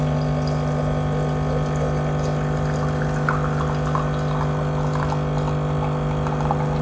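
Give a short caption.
DeLonghi La Specialista espresso machine pulling a shot: its pump hums steadily while espresso trickles into a glass.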